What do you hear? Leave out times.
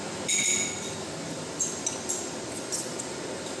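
Eating utensils clinking against a dish.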